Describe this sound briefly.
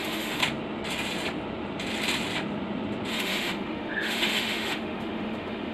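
Sharp clicks and knocks of steel tube and welding gear being handled while a steel table frame is set up for welding, over a steady hum.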